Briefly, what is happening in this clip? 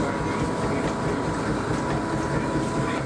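Antique cotton gin, over 100 years old, running empty: a steady mechanical clatter with a faint steady whine.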